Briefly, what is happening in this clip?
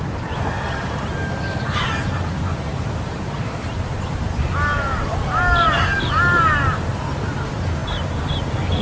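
Birds calling.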